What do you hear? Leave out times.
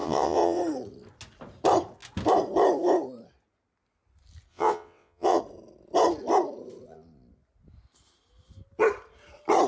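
A dog barking in repeated bouts of several sharp barks, with short silent gaps between the bouts.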